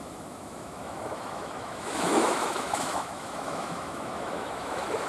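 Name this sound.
waves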